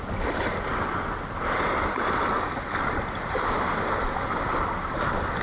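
Small waves lapping and splashing against a stone embankment, faint, swelling and falling back in a few soft washes.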